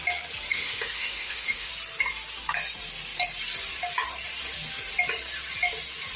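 Food sizzling as it fries in masala in an open aluminium pressure cooker, stirred with a long spatula that scrapes and knocks against the pot every second or so over a steady hiss.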